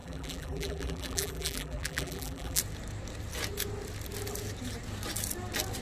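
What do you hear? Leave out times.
Outdoor cafe ambience: scattered small clinks and scrapes of cutlery and crockery.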